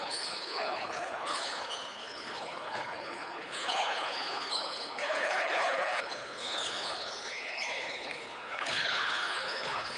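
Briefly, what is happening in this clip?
Live basketball game sound in a large, echoing gym: spectators' and players' voices mixed with a basketball bouncing on the hardwood. The sound changes level abruptly several times where clips are spliced.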